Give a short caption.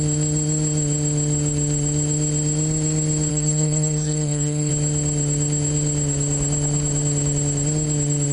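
Seeker 450 multirotor drone's electric motors and propellers droning steadily in flight, heard close up from the onboard camera, with a constant high whine above the hum.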